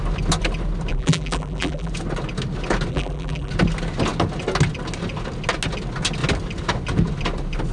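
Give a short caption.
Raindrops tapping on a car's roof and windshield as irregular sharp ticks, over the car's low steady hum.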